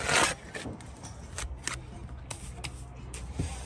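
Steel brick trowel scraping wet mortar along the top of a brick course, followed by several short, light taps and clicks of the trowel and bricks. A low steady hum runs underneath from about a second in.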